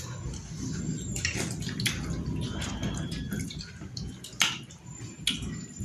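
Eating sounds of rice taken by hand: fingers scraping along a steel plate with a wet rustle, then several sharp wet smacks in the second half as fingers are licked.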